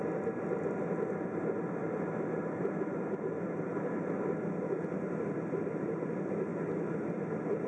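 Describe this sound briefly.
Steady cabin noise of a Boeing 777-200 climbing after takeoff: the drone of its jet engines and the rush of air, heard from a seat over the wing, with a few faint steady tones above it.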